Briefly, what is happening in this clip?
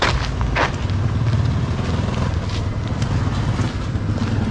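Street sounds of a residential lane.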